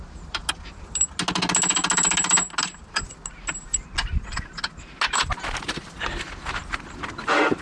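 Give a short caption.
Metal hardware being handled: washers, spacers and aluminium tubing clicking and clinking, with a few short loud bursts of noise from a tool, over a steady low outdoor hum.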